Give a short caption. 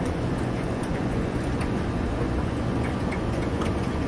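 Raccoon kits eating dry kibble from a metal pan: scattered small crunches and clicks over a steady low background hum.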